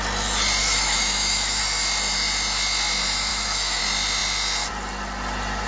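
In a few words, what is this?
bench grinder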